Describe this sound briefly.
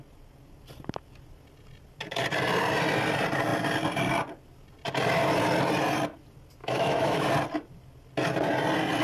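Large metal spoon scraping thick, flaky frost off the inside of a freezer.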